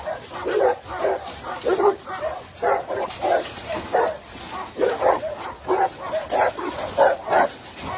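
Large guard dogs barking repeatedly at a person behind a gate, about two barks a second, in an irregular volley that does not let up.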